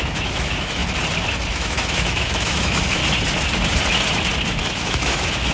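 Light rain pattering as a steady hiss of fine drop ticks, over a steady low rumble.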